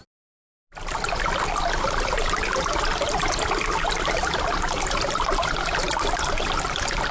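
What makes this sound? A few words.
stream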